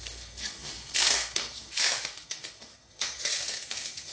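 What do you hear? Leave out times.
Phone packaging being handled: crinkling and rustling in a run of sudden bursts.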